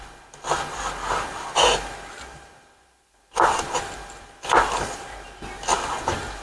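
Chef's knife slicing sweet peppers into strips on a wooden cutting board: a series of soft cutting strokes, with two sharp knocks of the blade on the board about three and a half and four and a half seconds in.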